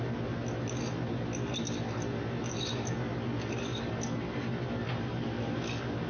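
Metal nib of a quill pen lightly scratching and ticking on a glass panel as fine lines of enamel are drawn: a faint, irregular run of small scratches over a low steady hum.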